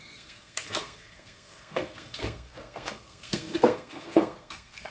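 Cardboard and foam packaging being handled, with about five separate light knocks and clatters.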